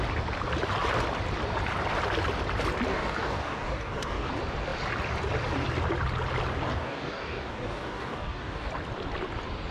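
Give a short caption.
Creek water running high after a storm, rushing steadily.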